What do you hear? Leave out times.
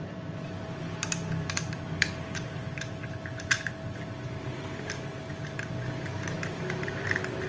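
Small screwdriver turning out the housing screws of a 1.5-inch Bi-LED projector, its tip and the screws clicking lightly and irregularly against the metal, with a few sharper ticks, over a steady low hum.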